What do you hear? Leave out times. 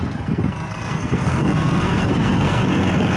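A JCB 3DX backhoe loader's Kirloskar diesel engine runs steadily under load as the front bucket pushes and spreads loose crushed stone, with a rough grinding of rock over the engine note.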